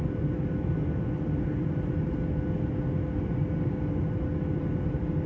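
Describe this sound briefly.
Steady jet engine and airflow noise heard inside an airliner cabin in flight: a constant roar with a few held humming tones over it.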